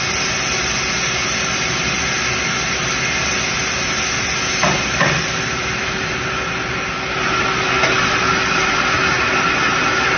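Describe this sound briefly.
Steady machine hum and hiss with a few constant tones.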